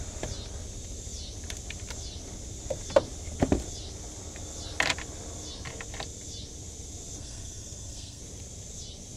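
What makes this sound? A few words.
hand tools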